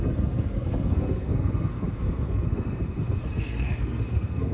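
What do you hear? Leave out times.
Wind buffeting the microphone of a camera on a moving two-wheeler, a loud, steady rumble with the engine and road noise underneath.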